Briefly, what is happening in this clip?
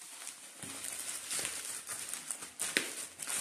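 Plastic courier mailer bag crinkling and rustling in the hands as it is squeezed and pulled at to tear it open. Irregular crackles.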